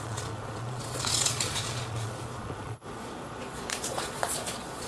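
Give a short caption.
Scissors snipping through newspaper coupon inserts, with paper rustling and crinkling as the sheets are handled: scattered sharp snips among softer shuffling.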